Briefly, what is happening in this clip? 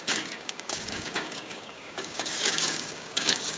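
Metal tongs shifting lit charcoal briquettes on a wire grate: irregular clicks and knocks with crunchy scraping, louder in two stretches.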